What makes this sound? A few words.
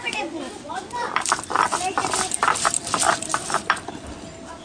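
grinding stone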